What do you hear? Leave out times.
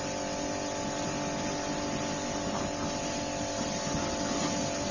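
Pressure washer running steadily, its pump motor humming under the hiss of the high-pressure water jet spraying onto a Honda CG 125 motorcycle and the brick ground.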